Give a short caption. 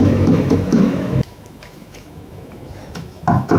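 Tape-covered paper squishies crinkling and rustling as they are squeezed, handled and set down on a table, in several bursts of crackling with short pauses between.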